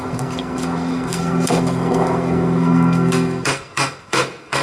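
Claw hammer striking nails into the pine boards of a wooden box: a single knock about one and a half seconds in, then a quick run of four or five blows near the end, about three a second. A steady low hum sounds underneath until the run of blows begins.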